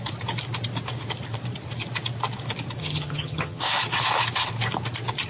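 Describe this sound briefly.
Close-miked eating of malatang noodles and meat: steady chewing with many small wet clicks, with about six louder short bursts at irregular spacing.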